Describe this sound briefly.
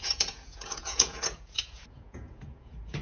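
Roulomat Senior 60 coin-counting machine being worked.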